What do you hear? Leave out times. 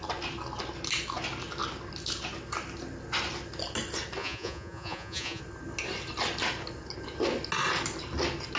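Metal forks clinking and scraping on a ceramic plate, with chewing, in irregular short clicks. A few knocks stand out louder than the rest.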